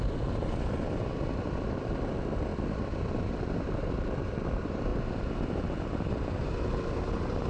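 Steady wind rush and road noise on the microphone of a Harley-Davidson Pan America motorcycle cruising at about 60 mph, with no engine note standing out.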